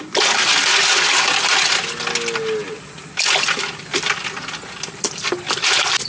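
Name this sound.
pouring water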